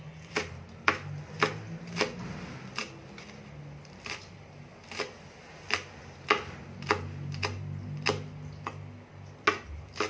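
Kitchen knife chopping bird's eye chillies on a plastic chopping board: sharp knocks of the blade striking the board, about two a second at an uneven pace.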